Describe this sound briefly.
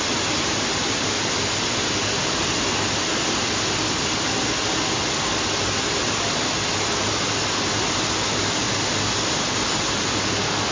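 Steady, loud rushing noise in a distillery still house with copper pot stills, with no distinct events.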